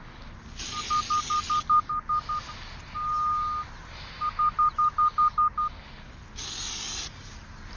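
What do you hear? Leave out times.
RD8200 locator receiver beeping as it picks up the signal on a buried water main.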